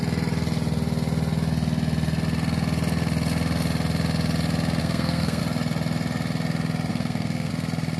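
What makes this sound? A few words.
lawn mower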